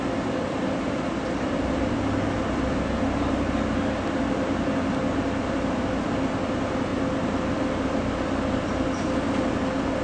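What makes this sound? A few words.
light rail train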